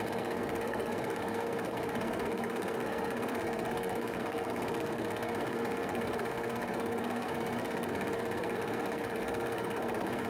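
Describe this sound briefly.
Cine film projector running: a steady mechanical whirr with a constant hum.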